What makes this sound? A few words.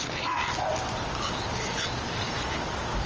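rustling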